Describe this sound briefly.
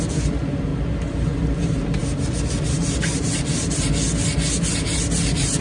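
Sandpaper rubbed by hand in quick back-and-forth strokes along a wooden shovel handle, stripping off the old varnish. There are brief pauses a few times.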